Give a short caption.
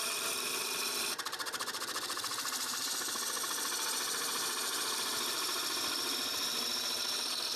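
A gouge cutting into a spinning ash blank on a Robust wood lathe.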